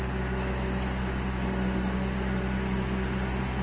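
Marine travel lift's engine running with a steady low hum as the lift rolls on its tires carrying a sailboat of about 30,000 pounds.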